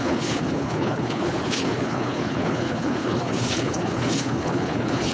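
Soft rustle of paper banknotes as US one-dollar bills are leafed through by hand, with a few crisp flicks of individual notes, the clearest a little under two seconds in. A steady low hum runs underneath.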